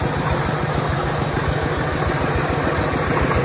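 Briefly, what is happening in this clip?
Stationary diesel engine of a converted Iseki farm tractor running steadily, its firing pulses giving a rapid, even low beat.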